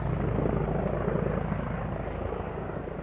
Soundscapes > Other
A recording of an Helicopter circling above when I was at an RSPB site.
birds, gentle, helicopter, outdoors, wind